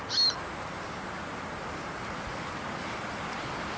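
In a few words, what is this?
boat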